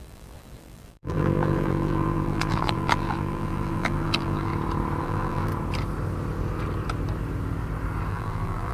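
A steady, unchanging engine hum like a vehicle idling, starting suddenly about a second in, with a few light clicks over it.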